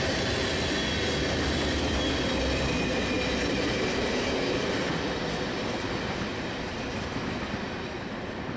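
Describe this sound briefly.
A freight train of tank cars rolling past.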